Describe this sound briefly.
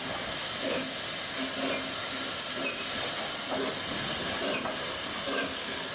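LNER A4 Pacific steam locomotive 'Bittern' getting under way: a steady hiss of steam.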